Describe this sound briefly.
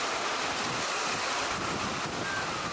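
Heavy rain pouring steadily in a severe thunderstorm.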